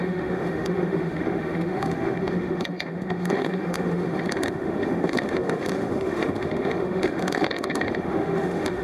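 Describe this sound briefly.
Mountain bike rolling along a snowy, leaf-strewn dirt trail: steady tyre and drivetrain noise with a few sharp knocks and rattles over bumps.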